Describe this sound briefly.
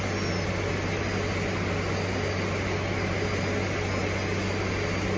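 Handheld electric die grinder running steadily with a grinding point pressed against the tungsten carbide buttons of a borewell button bit, sharpening them: a continuous motor drone and grinding noise.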